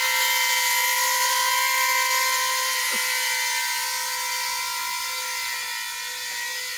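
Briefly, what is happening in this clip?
Electric coaxial copter in flight, its two counter-rotating rotors and motors whining steadily at a constant pitch.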